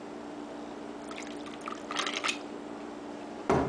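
Rum poured from a glass bottle into a tumbler of ice: about a second of liquid splashing over the ice with light clinks. Near the end, a loud knock as the bottle is set down on the table.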